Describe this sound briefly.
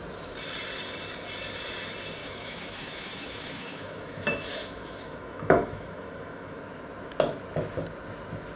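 Kitchen containers, cups and lids being handled on a wooden worktop: a handful of separate clinks and knocks.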